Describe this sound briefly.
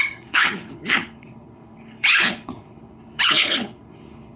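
Shiba Inu puppy giving short, high-pitched yips and barks, about a dozen in irregular clusters, while it rolls and wriggles on its back.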